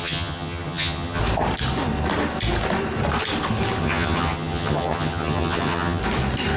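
Wooden chopsticks clicking and tapping against a plastic food tray while picking up pieces of fried sweet and sour pork: sharp, irregular clicks, about one or two a second.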